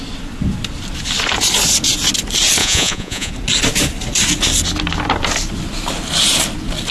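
Paper rustling as the pages of a book are turned and handled, in irregular bursts with a few sharp clicks, the loudest stretch about one and a half to two and a half seconds in.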